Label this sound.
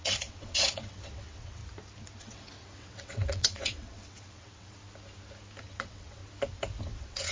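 ratchet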